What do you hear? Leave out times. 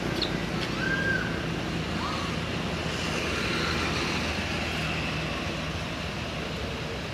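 Steady outdoor background noise with a low rumble.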